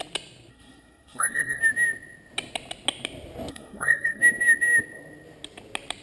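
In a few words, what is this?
whistle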